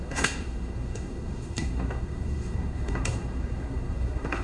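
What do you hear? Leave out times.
Metal utensils clinking and tapping against a small container while stirring melted crayon and coconut oil lip gloss: about six sharp, separate clicks.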